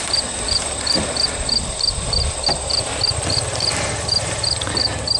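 A cricket chirping evenly, about three short high chirps a second, over a thin steady high insect whine, with a couple of faint clicks from the dry grass.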